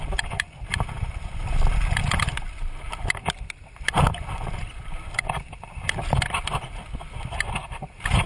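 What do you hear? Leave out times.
Downhill mountain bike descending a rough dirt trail at speed: tyres rolling over dirt and rocks, wind rushing over the microphone, and frequent sharp knocks and clatter as the bike hits bumps.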